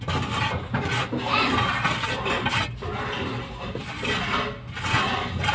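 Mason's trowel scraping and rubbing against a rough cement wall.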